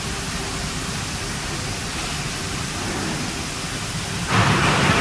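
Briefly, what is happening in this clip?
Car-body assembly line running: a steady hiss of machinery.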